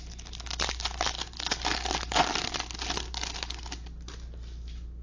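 Cellophane wrapper of a trading-card cello pack being torn open and crinkled, a dense crackle for about four seconds that peaks in the middle, then a few light clicks as the cards are handled.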